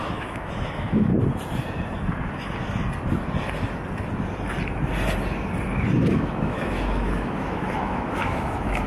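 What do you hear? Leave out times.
Footsteps walking along a wet asphalt path, with irregular soft steps and scrapes over steady outdoor background noise and a few louder low thuds.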